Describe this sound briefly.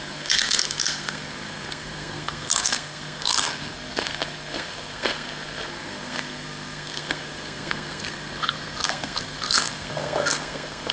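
Crisp snack chips being bitten and chewed close to the microphone.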